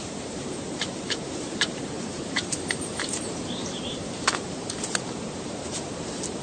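Dark-eyed junco hopping and pecking on a metal seed tray: a scatter of faint, sharp, irregularly spaced clicks over a low steady rumble of distant road noise. A brief high trill comes about two and a half seconds in.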